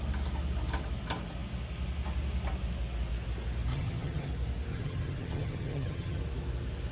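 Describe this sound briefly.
A steady low machine hum, like an engine idling nearby, runs throughout. A few light clicks and taps sound over it as the igniter wire is fed through a hole in the grill's steel body.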